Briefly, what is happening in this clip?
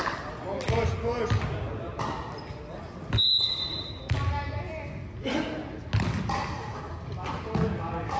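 Volleyball being hit and bounced in a large gym: a string of sharp slaps and thuds of hands on the ball.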